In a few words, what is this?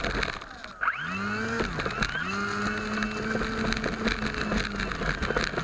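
model aircraft motor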